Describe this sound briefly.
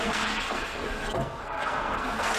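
Ice hockey play close to the goal: skates scraping and carving on the ice, with sharp cracks of sticks and puck.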